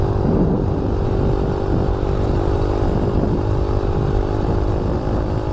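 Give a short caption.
Mini bike's 250cc dirt bike engine pulling under full throttle during a top-speed run, its revs climbing steadily.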